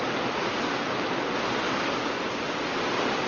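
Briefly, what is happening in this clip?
Steady, dense rain.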